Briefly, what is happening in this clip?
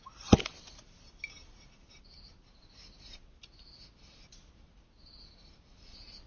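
Knife blade splitting and shaving a thin strip of bamboo: a run of short, dry scraping strokes.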